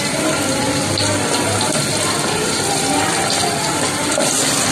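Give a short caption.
Sliced onions sizzling in hot oil in a pressure cooker: a steady crackling hiss with scattered small pops.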